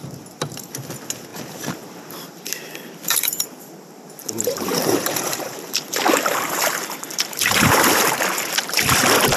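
Carbon kayak paddle strokes in calm water: a swishing dip and pull about every one and a half seconds from about halfway through. Before that, a few light clicks and knocks.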